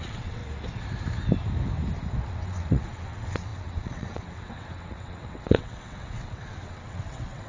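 A steady high-pitched insect drone, over a low rumble of wind on the microphone, with scattered light clicks from handling; a sharper click comes a little before six seconds in.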